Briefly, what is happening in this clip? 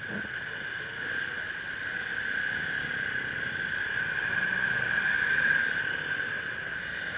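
Motorcycle riding in traffic, heard through a handlebar-mounted camera: a steady high-pitched whine dominates throughout, with the engine's revs rising and falling faintly underneath.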